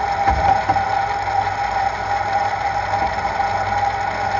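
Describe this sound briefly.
Milling machine running with a steady gear whine.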